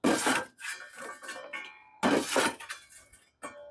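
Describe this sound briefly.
A steel coal shovel scraping and pushing lit charcoal briquettes across a stainless steel grill firebox.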